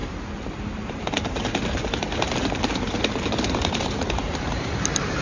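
Street traffic noise: cars and buses passing on a city road, a steady low rumble.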